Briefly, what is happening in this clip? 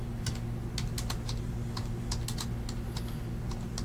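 Computer keyboard being typed on.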